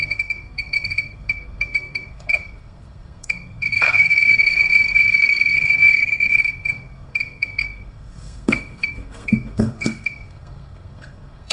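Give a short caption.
Pripyat RKS-20.03 radiometer beeping for each particle it counts.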